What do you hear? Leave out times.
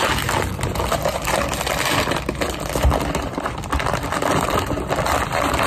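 Biscuit packet being torn open and crinkled by hand: a run of irregular crackles and rustles.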